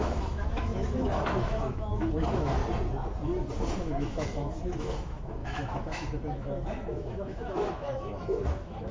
Rixensart, Belgique - Busy restaurant
Very busy restaurant on a sunny sunday afternoon.